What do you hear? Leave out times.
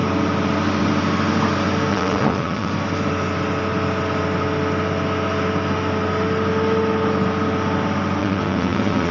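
Hitachi Zaxis 210F amphibious excavator's engine running steadily under load.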